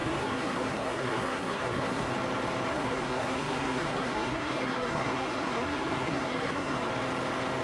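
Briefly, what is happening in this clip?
Hydraulic power pack driving an H-beam pile extractor, running steadily with a whine of several held tones.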